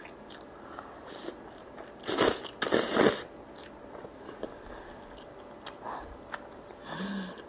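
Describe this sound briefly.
Close-miked chewing and biting of sauce-glazed chicken, rice cakes and ramen noodles, with many small wet mouth clicks.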